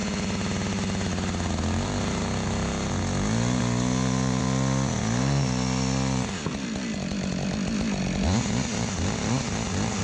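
Two-stroke Husqvarna chainsaw running at idle. It is revved up about three seconds in and held high for about three seconds with a brief dip, then drops back to a rough idle.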